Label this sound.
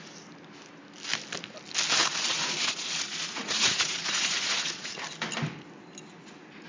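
rustling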